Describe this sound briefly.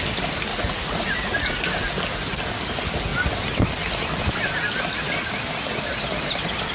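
Forest ambience.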